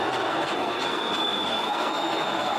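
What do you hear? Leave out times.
Houston METRORail light rail train running past with its wheels squealing on the rails.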